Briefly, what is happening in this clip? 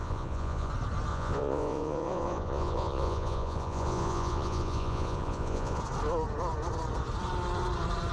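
Shifter go-kart's two-stroke engine accelerating hard. Its pitch climbs and snaps back with each quick upshift.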